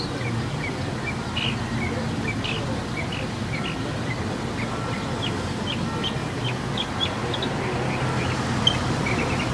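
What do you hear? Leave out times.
Small birds chirping in trees: many short, high calls, scattered irregularly.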